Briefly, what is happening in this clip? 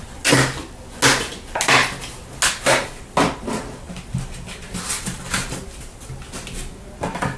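A trading-card box being opened and unpacked by hand: scattered taps, knocks and clicks of the cardboard box and its metal tin being handled.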